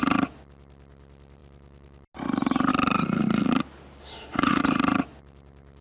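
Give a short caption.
Cougar (mountain lion) calling.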